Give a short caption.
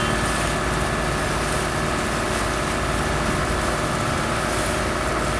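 Boat engine running steadily with a low drone and even hum.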